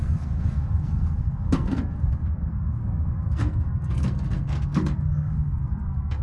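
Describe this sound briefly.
Scattered metallic clicks and light scrapes of a stovepipe damper and chimney pipe being handled and fitted, over a steady low rumble.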